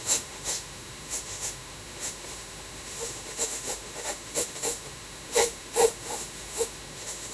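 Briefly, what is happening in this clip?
Graphite pencil scratching across sketchbook paper in short, irregular strokes as a drawing is sketched.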